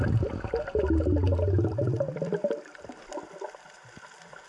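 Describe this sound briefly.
Water sloshing and gurgling.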